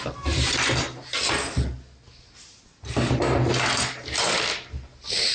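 Cut pieces of blouse cloth being gathered and shuffled by hand on a wooden table: two stretches of rustling with light knocks against the tabletop, the second starting about three seconds in.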